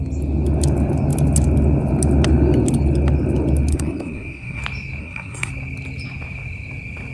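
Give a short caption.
Crickets trilling steadily.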